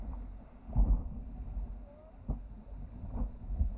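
River rapids rushing around an inflatable raft as paddles dig into the water, with a sharp slap about once a second; wind rumbles on the microphone throughout.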